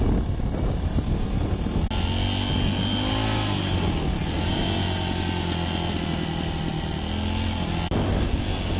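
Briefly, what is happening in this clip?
Dirt bike engine running under throttle on a dirt trail.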